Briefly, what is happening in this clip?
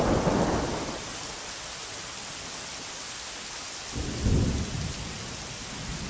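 Rain falling with rolling thunder.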